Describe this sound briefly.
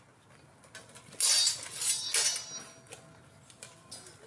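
Steel swords clashing against each other and against plate armour in armoured sparring.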